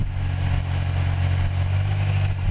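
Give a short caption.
Engine of a homemade tractor-backhoe running steadily while its hydraulic backhoe arm is worked, the pitch dipping briefly a few times.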